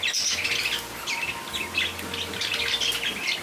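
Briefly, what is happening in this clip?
Small birds chirping busily and continuously, with a few lower calls that glide up and down in pitch.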